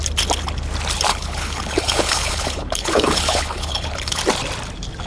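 A red drum (redfish) thrashing at the water's surface beside a kayak as it is netted: irregular splashing and sloshing.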